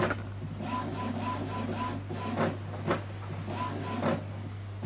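Epson XP-3200 inkjet printer's mechanism running as it checks its newly installed ink cartridges and starts initializing: motor whirring with a short whine repeated in dashes, and several sharp mechanical clacks.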